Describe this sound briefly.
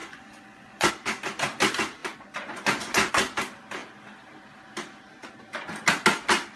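Multifunction printer running.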